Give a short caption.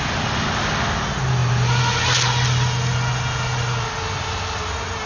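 Small FPV racing quadcopter's electric motors and propellers running with a steady hum.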